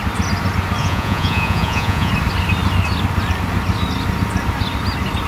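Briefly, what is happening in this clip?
Outdoor location ambience.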